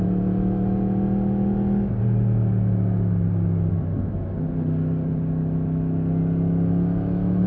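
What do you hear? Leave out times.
2020 Yamaha MT-10's crossplane inline-four engine under way, pulling under throttle.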